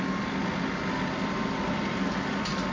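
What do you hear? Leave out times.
John Deere 3038E compact tractor's three-cylinder diesel engine running steadily, with a thin steady whine over it.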